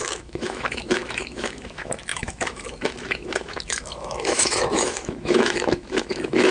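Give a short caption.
Close-up crunching and chewing of crispy fried, breaded food, a steady run of sharp crunches bite after bite.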